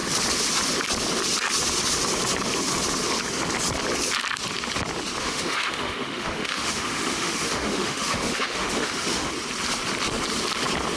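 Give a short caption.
Strong wind buffeting the microphone of a rig-mounted camera over the rush of water and spray past a windsurf board planing at over 20 mph. The noise is loud and steady.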